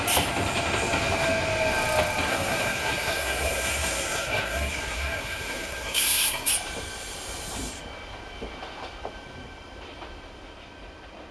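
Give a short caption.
Kintetsu electric trains, a Series 21 commuter set and an Urban Liner Next limited express, running past close by. Their inverter-driven traction motors whine in several tones that slide up and down over a rumble of wheels on rail joints.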